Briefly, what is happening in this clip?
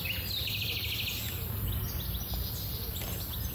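Outdoor park ambience: a steady low rumble.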